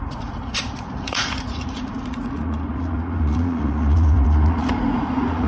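Light handling noise as painter's masking tape is pressed and smoothed onto a car's painted fender beside the vent, with a few small clicks, one sharp click about a second in, and a low rumble swelling about halfway through.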